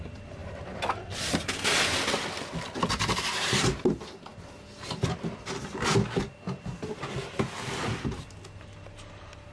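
Paper rustling in bursts as printed sheets are handled, with a few sharp knocks, the loudest about three and a half seconds in, over a faint steady hum.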